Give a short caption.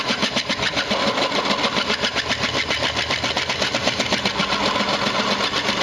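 Drill press running, its twist bit cutting into a small metal bracket held in a vise.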